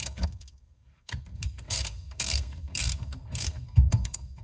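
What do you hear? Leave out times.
Hand ratchet clicking as it snugs down the two bolts of a steering wheel puller, in several runs of rapid clicks separated by short pauses.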